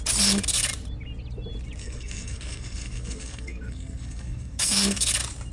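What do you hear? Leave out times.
Soldering iron sizzling on a wire joint.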